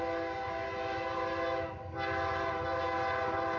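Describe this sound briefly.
Railroad crossing signal bells ring steadily.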